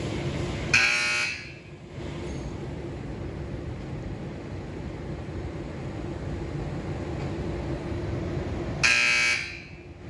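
Two short, loud buzzer tones about eight seconds apart, each lasting about half a second, over a steady low hum in the wash bay.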